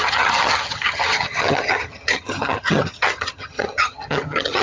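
Latex twisting balloons rubbing and squeaking against each other and against the hands as they are handled and twisted into bubbles. A busy run of short rubbery squeaks and scrapes, some sharper than others.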